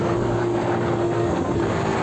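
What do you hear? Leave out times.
Quad bike's 200 cc engine running at steady revs while riding.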